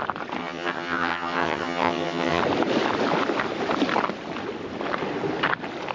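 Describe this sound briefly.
Sea water washing and splashing against the jetty rocks, with wind on the microphone.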